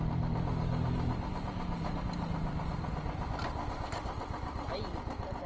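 Motorcycle engine running at low speed, its steady low note fading over the first few seconds as the bike slows to a near stop.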